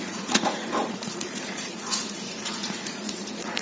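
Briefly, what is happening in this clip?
Rice flour being rubbed through a steel mesh strainer onto an iron tawa.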